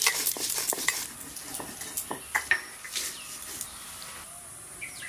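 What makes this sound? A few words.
grinding stone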